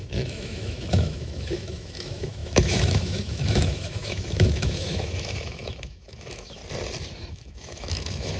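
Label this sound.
scraping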